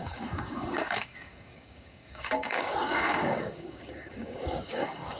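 Skateboard on concrete: wheels rolling, with a sharp clack of the board about a second in and a louder clack near the three-second mark, followed by more rolling.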